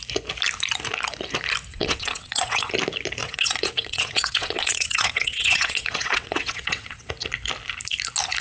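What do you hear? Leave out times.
Close-miked chewing of a chewy red gummy jelly on a stick.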